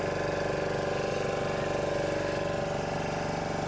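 A small fishing boat's engine running steadily with the boat under way: an even drone with a fast regular pulse.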